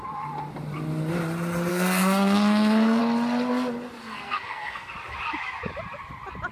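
Lamborghini Gallardo's V10 engine accelerating hard, its note rising steadily in pitch for about three seconds and loudest a little past halfway. Then it drops away suddenly and carries on fainter and uneven as the car moves off.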